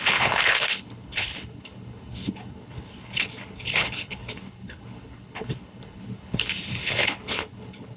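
Thin Bible pages being leafed through by hand: a series of soft paper rustles, the longest just after the start and again about six and a half seconds in.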